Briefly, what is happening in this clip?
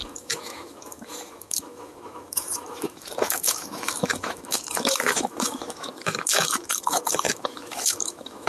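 Metal fork scraping and clattering across a textured plastic tray while gathering chow mein noodles, with close-miked chewing.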